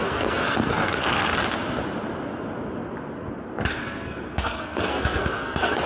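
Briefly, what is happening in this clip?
Aerial fireworks bursting in a steady barrage.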